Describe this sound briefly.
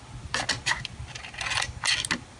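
A small die-cast and plastic slot-car truck being handled: scattered light clicks and scrapes.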